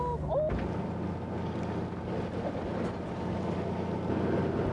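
Fishing boat under way at sea: a steady engine drone with wind and waves washing against the hull. It opens with a brief pair of sliding whistle-like tones, and the sound shifts abruptly with a click under a second in.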